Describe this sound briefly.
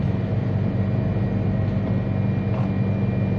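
Kitchen knife cutting cauliflower on a plastic cutting board.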